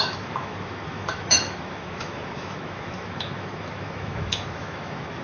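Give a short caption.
A stainless-steel spoon clinking against a glass mixing bowl.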